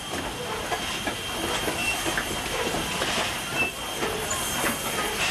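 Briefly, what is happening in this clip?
Steam locomotive (former Canadian National 2-6-0 No. 89) and its train running along the line. There is a steady rumble and steam hiss, with irregular clicks of the wheels over rail joints and a thin, steady high whine.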